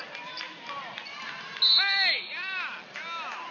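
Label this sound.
basketball game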